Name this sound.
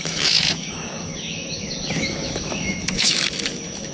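fly line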